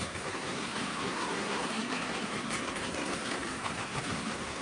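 Hornby S15 model steam locomotive running steadily on a model railway layout, its electric motor whirring as its wheels and those of the mineral wagons behind it run over the track.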